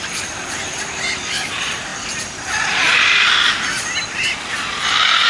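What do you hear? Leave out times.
Macaws calling in flight.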